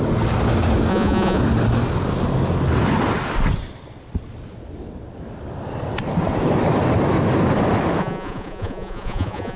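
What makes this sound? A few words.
ocean waves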